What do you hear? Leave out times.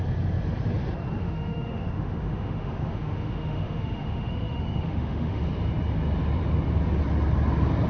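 Highway traffic passing close by: pickup trucks towing trailers and a semi truck, with engine and tyre noise.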